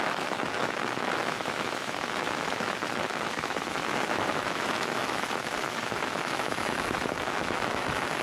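Steady rain falling, with many separate drops pattering close by.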